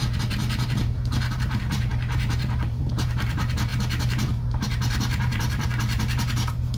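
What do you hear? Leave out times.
Scratching the coating off a paper lottery scratch-off ticket with a small round scraper: rapid back-and-forth rubbing strokes with short pauses now and then, over a steady low hum.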